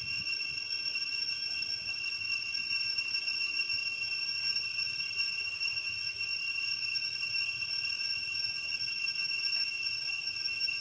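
Steady insect chorus in the trees: a high-pitched whine of several unchanging tones, over a faint low rumble.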